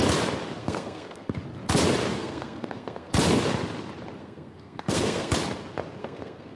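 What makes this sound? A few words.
fireworks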